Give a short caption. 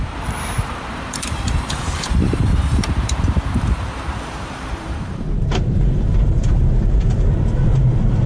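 Cabin noise of a 2019 Nissan Leaf SL Plus electric car being driven: a steady low road and tyre rumble with no engine note.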